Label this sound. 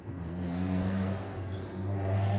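engine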